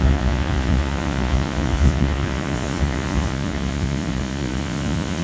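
Wind buffeting the microphone over a steady low rumble of rail and station noise.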